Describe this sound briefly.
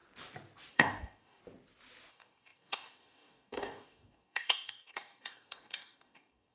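A metal bench plane being handled on a wooden workbench: several separate knocks as it is picked up and set down, and metallic clinks with a short ring as its blade is taken out for sharpening.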